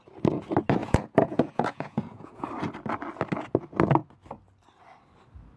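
Handling noise from a smartphone being set down and propped against a toy tractor's plastic steering wheel: a quick run of knocks, scrapes and rubbing right on the microphone for about four seconds, then only faint sounds.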